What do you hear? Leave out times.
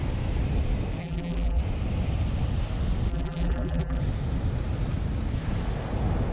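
Baltic Sea surf breaking steadily in a strong storm wind, with the wind buffeting the microphone in a heavy low rumble.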